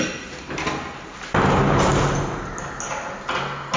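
Handling noise from a hand-held camera: a sudden loud knock about one and a half seconds in, followed by rustling that fades over the next two seconds, with a few lighter clicks before it.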